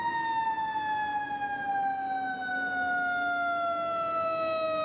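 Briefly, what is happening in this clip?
Fire engine siren, responding to an alarm.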